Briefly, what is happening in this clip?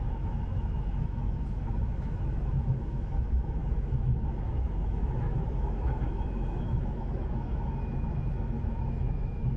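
Bombardier M5000 light-rail tram heard from inside the car: a steady low rumble of wheels on rail.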